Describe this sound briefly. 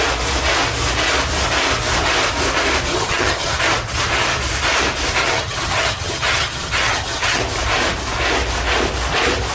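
Long-handled stiff-bristled brush scrubbing a wet, soapy rug on a tiled floor.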